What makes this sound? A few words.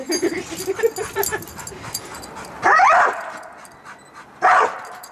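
dog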